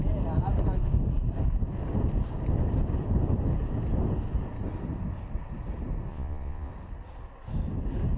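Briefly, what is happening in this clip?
Wind buffeting the microphone of a chest-mounted action camera on a moving bicycle.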